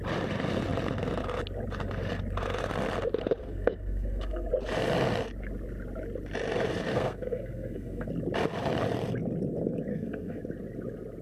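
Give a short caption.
Muffled underwater sound through a camera in the sea: a steady low rumble.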